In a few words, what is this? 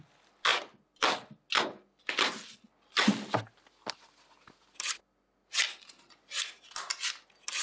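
vegetable peeler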